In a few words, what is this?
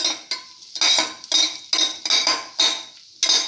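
spoon and pan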